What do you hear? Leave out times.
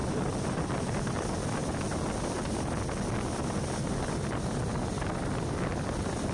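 Speedboat engine running steadily at speed, mixed with heavy wind buffeting the microphone and the rush of water and spray.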